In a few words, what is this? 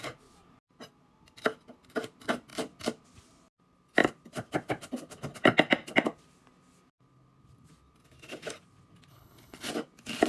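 faucet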